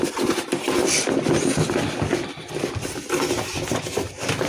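Fabric cover of a snow tube being handled as the deflated rubber inner tube is spread out inside it by hand: irregular rustling and rubbing of cloth with many small soft knocks.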